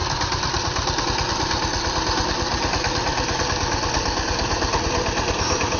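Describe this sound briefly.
Single-cylinder diesel engine of a two-wheel power tiller running steadily with a fast, even beat as the machine drives along.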